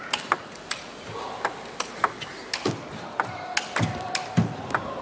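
Table tennis ball in a rally, a fast run of sharp clicks a few per second as it is struck by the bats and bounces on the table.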